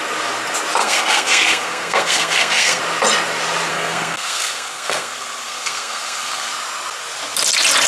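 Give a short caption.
A chef's knife cutting raw chicken on a wooden cutting board, a few sharp knocks.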